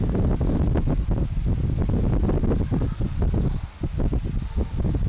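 Electric stand fan blowing straight onto the microphone: loud, fluttering wind buffeting, heaviest in the low end. It cuts off suddenly just before the end.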